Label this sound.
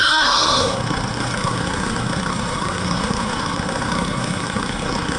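truck horn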